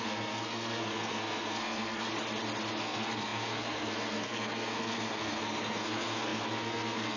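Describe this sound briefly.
Textile mill machinery running: long rows of multi-spindle yarn frames giving a steady hiss with low hums and a faint high tone.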